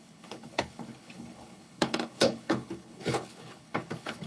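Scattered light clicks and knocks at an irregular pace, the loudest cluster about two seconds in; the engine is not running.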